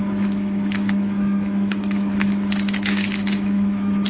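Plastic bag crinkling and crackling as it is twisted and pulled by hand to test its heat seal, in rapid clicky crackles that are densest in the middle. Under it is the steady hum of the FR900 continuous band sealer running.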